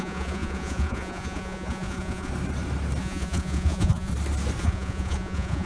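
City bus engine running with a steady low drone, heard from inside the passenger cabin, with scattered light clicks and rattles.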